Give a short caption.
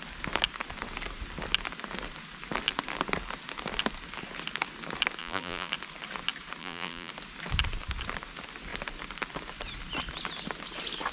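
Rain falling, individual raindrops striking close by as irregular sharp ticks over a steady patter.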